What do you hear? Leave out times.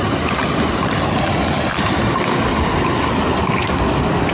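A shallow river running steadily over rocks and small rapids.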